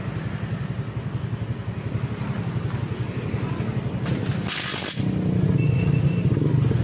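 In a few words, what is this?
scooter exhaust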